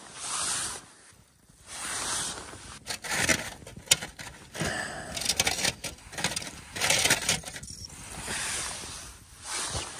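Liquid-fuel backpacking stove being lit and primed: a few sharp clicks about three and a half seconds in, and the burning priming fuel flares up in rushing waves that swell and fade.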